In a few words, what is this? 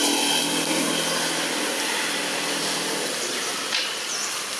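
engine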